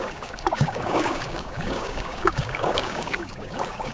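Canoe paddle strokes against the current: water splashing and dripping off the blade in short plinks, with a few light knocks.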